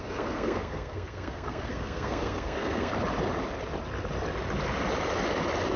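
Sea waves washing and breaking against shoreline rocks: a steady wash that swells and eases.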